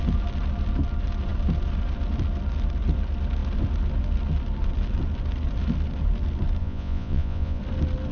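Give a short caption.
Steady low road and engine rumble heard inside a truck cab driving on a wet road, with rain on the windshield.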